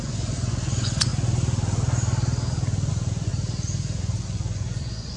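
Low, steady hum of a motor vehicle engine, swelling about one and a half seconds in and then slowly fading, as of a vehicle passing by. A single sharp click sounds just over half a second in.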